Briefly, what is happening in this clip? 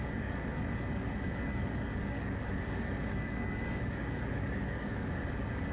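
Crane engine running steadily under load during a lift, heard from inside the crane cab, with a steady high whine over the engine noise.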